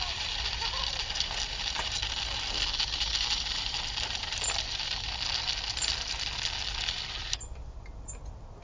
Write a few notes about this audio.
There is an extensive bicycle road around the Chuncheon river system. Along the way you can find courtesy air pumps. PCM-10